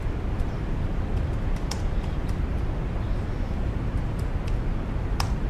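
Typing on a computer keyboard: a scattering of light key clicks, with two louder key strikes about one and a half seconds in and toward the end, over a steady hiss.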